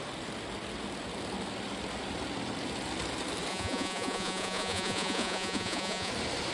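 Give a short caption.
Lionel O-gauge model passenger trains running on three-rail track: a steady rolling rumble and hiss of wheels and motors.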